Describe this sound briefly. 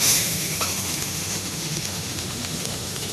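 Marbled beef steaks sizzling on a hot flat steel griddle, a steady frying hiss.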